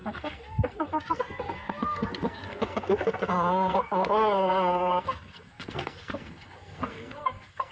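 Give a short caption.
Rhode Island Red chickens clucking close by.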